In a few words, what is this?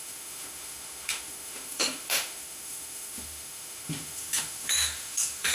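frying pan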